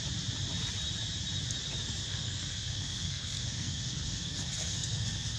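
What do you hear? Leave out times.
Steady outdoor background of hiss and low rumble.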